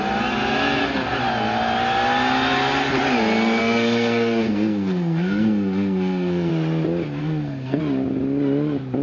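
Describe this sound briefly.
Race car's engine revving hard and falling back again and again as it accelerates and brakes through a slalom course.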